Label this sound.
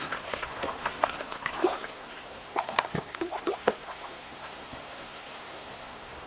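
water splashing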